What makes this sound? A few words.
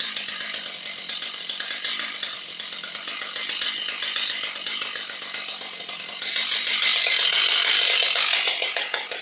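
chainsaw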